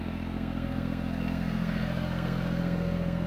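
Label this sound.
tractor engine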